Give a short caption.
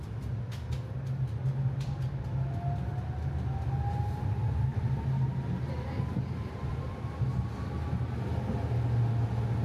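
Interior of a Tatra T3 tram moving off and running: a steady low rumble of the running gear.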